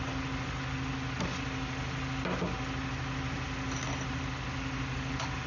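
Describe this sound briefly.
A steady low hum throughout.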